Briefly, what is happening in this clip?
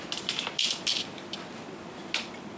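Scattered sharp clicks and paper rustles from pens and document folders being handled at a signing table.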